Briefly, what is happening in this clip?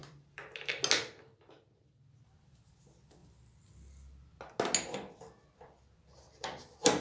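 Metal clinks and scraping as a long T-handle socket wrench is worked on a motorcycle's handlebar clamp bolts, tightening the handlebar back down over new steering-head bearings.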